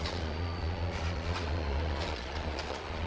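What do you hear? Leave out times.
Diesel locomotive 65-1300-6 shunting at low speed: its engine runs with a steady low drone while the wheels squeal on the track in a high whine that wavers up and down.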